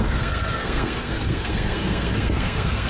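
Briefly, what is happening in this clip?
Steady low rumble of a sportfishing boat's engine running, mixed with wind buffeting the microphone and the wash of water.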